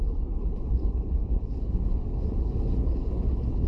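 Steady low rumble of a car driving along an open road, its tyre and engine noise heard from inside the cabin.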